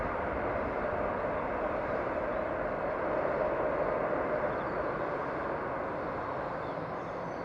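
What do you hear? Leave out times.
Jet airliner engines running as the aircraft taxi.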